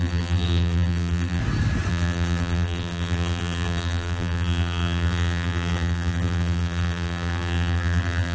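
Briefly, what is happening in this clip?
Dense city road traffic heard from a two-wheeler riding through it: steady engine and road rumble, with several short, high horn beeps from nearby vehicles.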